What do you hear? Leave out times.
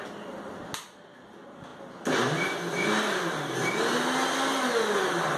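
Indian mixer grinder (mixie) blending a liquid mango, milk and cream mixture: a couple of knocks as the jar is set on the base.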